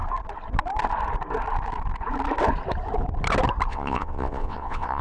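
Muffled water sound heard through a microphone held underwater in a swimming pool: gurgling and bubbling with scattered sharp clicks and splashes. A louder rush of water comes about three and a half seconds in.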